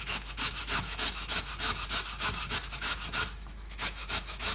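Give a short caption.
A carrot being grated on a stainless-steel cone grater.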